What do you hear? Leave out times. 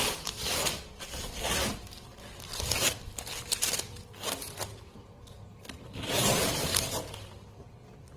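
Masking tape being peeled off a car's painted bodywork in several separate tearing pulls, with the used tape crinkling in the hand.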